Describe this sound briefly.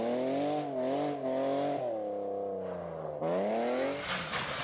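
Rally2-class rally cars with turbocharged four-cylinder engines running hard past the camera, one after another. The engine note climbs and drops sharply through gear changes and lifts. There is loose-surface tyre noise and gravel spray as they slide through.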